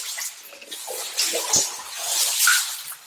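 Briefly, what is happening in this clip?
Water sloshing and splashing around a person wading through deep floodwater, in irregular swells with a few sharp drips or splashes.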